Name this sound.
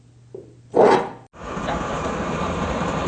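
impacts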